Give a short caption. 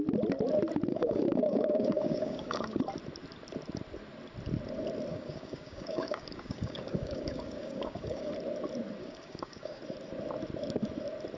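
Muffled underwater water noise picked up by the submerged camera: irregular gurgling and sloshing of water moved by the snorkeler's hands.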